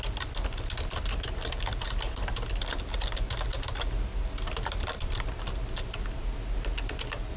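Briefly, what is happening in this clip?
Typing on a computer keyboard.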